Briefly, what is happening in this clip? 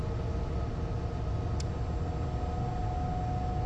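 Lennox EL296 gas furnace running with a steady low rumble of its motors and air, a few faint hums drifting slightly in pitch.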